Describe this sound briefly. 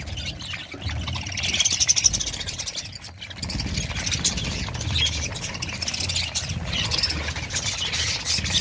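A flock of budgerigars chattering and chirping nonstop in a dense, high-pitched twitter.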